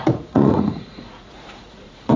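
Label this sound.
wood knock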